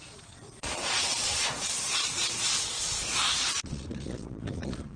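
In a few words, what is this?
spray can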